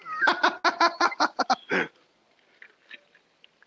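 Laughter: a quick run of about nine ha-ha pulses over a second and a half.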